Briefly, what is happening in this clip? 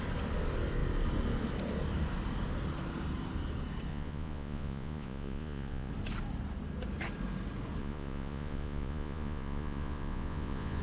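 City street traffic heard from a moving bicycle: a steady wash of passing cars with a low rumble underneath.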